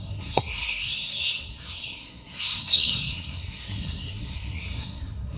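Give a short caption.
Birds chirping and calling.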